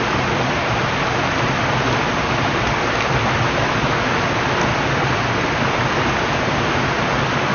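Steady rush of a small stream flowing over rocks into a pool, an even hiss of water with no breaks.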